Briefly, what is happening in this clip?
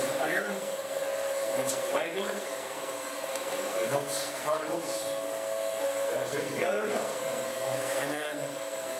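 Steady machinery hum of water-treatment plant equipment, two even tones held throughout, with indistinct voices of people talking over it.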